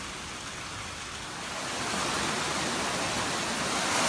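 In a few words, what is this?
waterfall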